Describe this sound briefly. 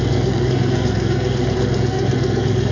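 1970 Ford Torino GT's 351 cubic-inch V8 idling steadily, freshly started.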